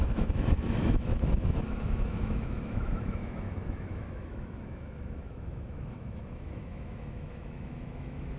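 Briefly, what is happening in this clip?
Suzuki V-Strom's V-twin engine heard from the rider's helmet camera.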